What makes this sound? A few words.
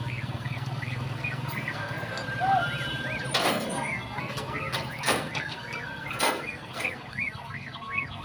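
siren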